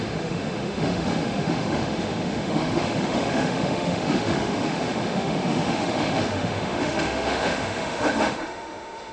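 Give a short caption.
Stockholm metro C6 train pulling out of the platform and accelerating past.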